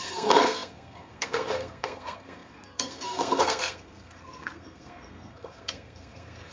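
Steel slotted spoon stirring a thick curry in an aluminium kadhai, scraping against the pan in a few short strokes, loudest about half a second in and again near three and a half seconds in.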